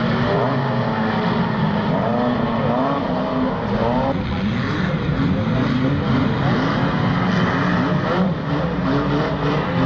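Engines of several pre-1980 classic banger-racing cars running and revving together, their pitches rising and falling and overlapping as the cars push and shunt one another.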